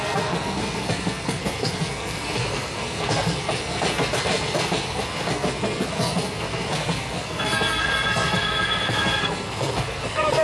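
Train running: a steady rumble with continuous clickety-clack of wheels over rail joints. A horn, a steady chord of several tones, cuts off just after the start and sounds again for about two seconds near the end.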